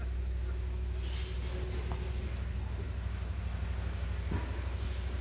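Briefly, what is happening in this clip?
A 2012 Ford F-150's 5.0-litre V8 running at a steady idle.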